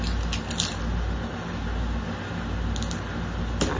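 Packing tape on a cardboard box being cut and slit open: a few short scratchy clicks, the sharpest near the end, over a steady low hum.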